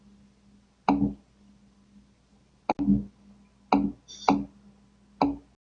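About five short, soft clicks or taps, spaced a second or so apart, over a faint steady electrical hum.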